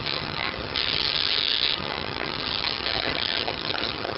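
Paper rustling and rubbing as hands handle and press a folded paper airplane wing, with a brighter hiss of paper sliding for about a second early on and a sharp click a little past halfway.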